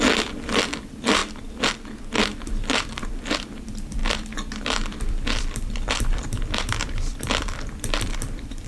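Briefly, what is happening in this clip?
Close-miked chewing of a crunchy snack.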